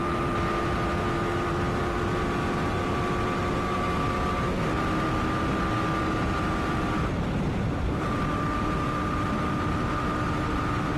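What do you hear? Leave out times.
Yamaha R15 V4's single-cylinder engine at full throttle in a top-speed run, heard from the rider's seat with a loud wind rush.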